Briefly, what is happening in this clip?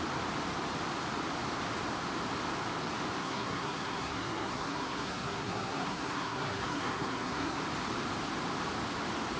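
Steady rain, an even hiss.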